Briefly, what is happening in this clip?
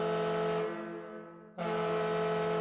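Brampton Beast's arena goal horn, a loud air horn sounding for a scored goal, in two long steady blasts.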